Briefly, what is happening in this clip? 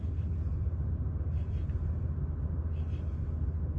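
A steady low rumble throughout.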